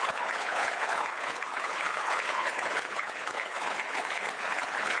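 Large audience applauding steadily, many hands clapping at once, with a few voices faintly mixed in.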